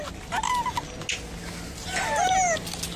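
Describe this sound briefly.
Young macaques giving short arched coo calls that rise and fall, several times over, with sharp clicks and knocks in between.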